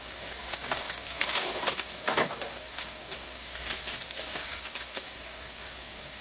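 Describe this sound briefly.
Trading-card boxes and foil-wrapped packs being handled on a table: scattered taps, clicks and crinkles, irregular and faint, over a faint steady hum.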